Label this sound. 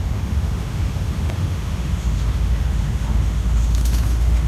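animal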